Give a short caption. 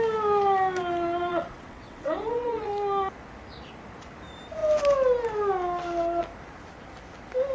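Giant Schnauzer puppy crying.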